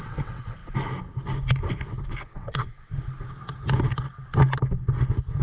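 A boat engine running steadily with a low hum, with irregular knocks and clicks over it.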